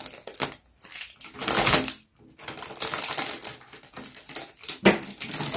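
Clear plastic wrapping crinkling and rustling as a new keyboard is handled and unwrapped, with irregular small clicks and a louder stretch of rustling about one and a half seconds in.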